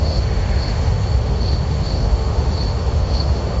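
Low wind rumble on the microphone, with faint, quick high-pitched triple chirps repeating about every half second.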